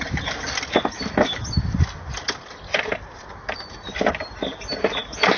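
Sticks and twigs being handled and piled onto a log-and-brick hedgehog house: irregular wooden clicks, knocks and rustles, with the loudest knock near the end.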